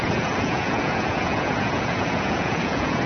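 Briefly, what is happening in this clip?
Steady rushing roar of floodwater jetting out of a large dam's open spillways, a dense even noise without pauses.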